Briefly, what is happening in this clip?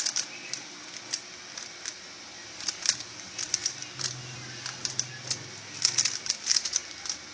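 Plastic 3x3 Rubik's cube being turned by hand: its layers click and clatter in quick irregular runs of turns with short pauses between.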